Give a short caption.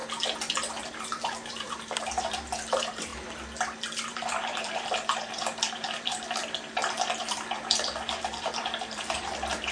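Thin stream of tap water running from a bathroom sink faucet into the ceramic basin, trickling and splashing unevenly as a cat's paw dips into and breaks the stream.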